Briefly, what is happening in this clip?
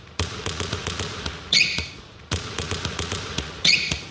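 A basketball dribbled on a hardwood gym floor in a steady, quick rhythm.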